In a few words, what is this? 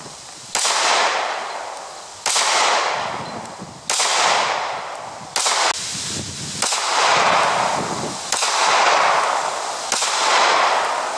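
pistol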